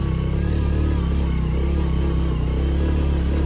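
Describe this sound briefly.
Motorbike engine running under way over a rough dirt track, with a heavy low rumble and a thin wavering whine that rises and falls with the throttle.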